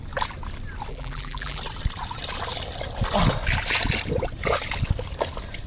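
Wet mud squelching and muddy water trickling as hands dig through soft mud and waterlogged rice straw, in irregular short wet sounds.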